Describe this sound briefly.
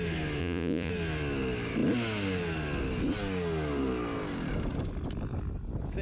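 Suzuki RM250 two-stroke single-cylinder dirt bike engine being ridden hard, its pitch repeatedly rising under throttle and dropping back through gear changes and throttle-offs.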